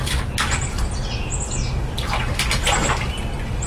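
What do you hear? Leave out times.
Water splashing irregularly as a toddler slaps and stirs it with her hands in a small inflatable kiddie pool.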